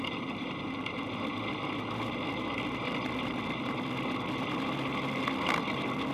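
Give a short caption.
Dune buggy engine running steadily while driving on a dirt road, with road and rattle noise and a few sharp knocks from bumps.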